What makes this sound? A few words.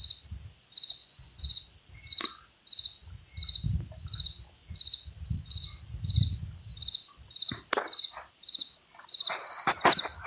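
insect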